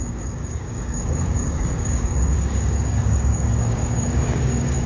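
Steady high-pitched chorus of insects, with a low rumble that swells from about a second in and becomes the loudest sound.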